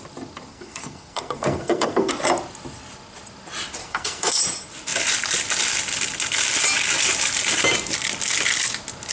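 A crushed stamped-metal outlet cover plate being unscrewed and pulled off a steel outlet box, with small scattered clicks of the screwdriver and screw. About four and a half seconds in comes one sharp, ringing metal clink, followed by steady rustling and clinking as the metal parts are handled.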